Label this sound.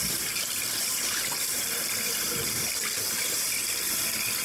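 water tap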